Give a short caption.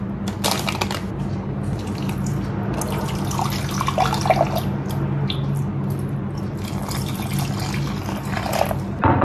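Kitchen handling sounds: crockery clinking as a bowl is taken from a dish drawer, a foil sachet torn open, and water poured into the bowl with trickling and dripping. A steady low hum runs underneath.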